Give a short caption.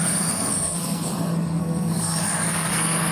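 Model jet's 210-size turbine engine running with a high whine as the RC delta-wing jet taxis and takes off.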